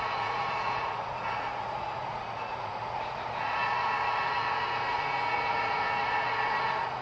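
Sound-decoder diesel engine sound from HO-scale EMD tunnel-motor model locomotives: a steady engine drone with a ringing high whine. The sound eases off about a second in and swells again about halfway through.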